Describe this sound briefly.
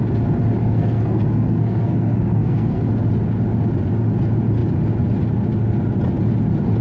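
Pilatus PC-12's single Pratt & Whitney PT6A turboprop at takeoff power, heard from inside the cabin. It makes a loud, steady propeller drone with a deep hum over engine rumble, through the takeoff roll and lift-off.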